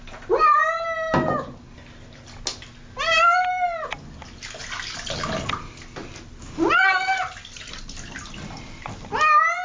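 A domestic cat yowling four times in protest at being bathed, each call a long drawn-out meow that rises in pitch, holds, then falls.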